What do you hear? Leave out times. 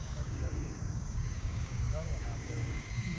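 Steady high-pitched chirring of an insect chorus.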